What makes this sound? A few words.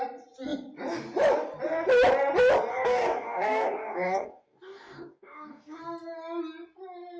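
woman's voice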